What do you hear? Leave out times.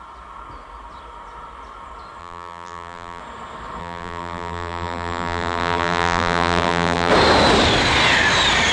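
Fast electric passenger train passing on a high-speed line.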